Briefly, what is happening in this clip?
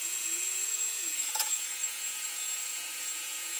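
Handheld hair dryer running steadily with a high motor whine, blowing on long hair.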